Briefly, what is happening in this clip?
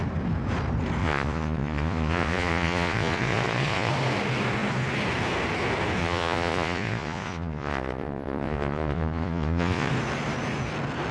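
Wind rushing over the microphone of an Inmotion V11 electric unicycle ridden at full speed on a rough trail: a loud, steady rush. A low hum sits underneath and drops out briefly a few times.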